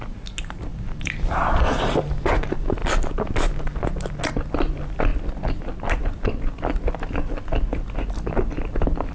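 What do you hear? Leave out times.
Close-miked eating sounds from a lapel microphone: a person chewing a soft dessert, with many small clicks and snaps and a plastic spoon working in a plastic cup.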